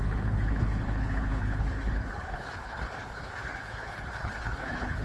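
Kubota M7040 tractor's four-cylinder diesel engine idling steadily. It grows quieter a little over one and a half seconds in.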